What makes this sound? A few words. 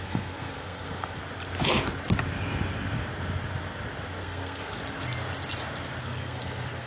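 room tone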